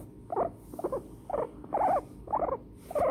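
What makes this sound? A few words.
guinea pig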